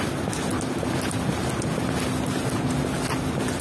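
Footsteps of someone walking on a paved pavement: sharp, irregular heel clicks, about two to three a second, over a steady background of city noise.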